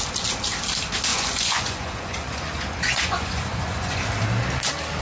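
Garden-hose water splashing and dripping on patio tiles, with a few scattered sharp clicks over a low rumble on the phone microphone.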